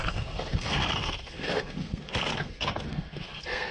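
Irregular scuffs and rustles, about one or two a second, as a person crawls out from under a car over gritty bare ground, clothing dragging and rubbing.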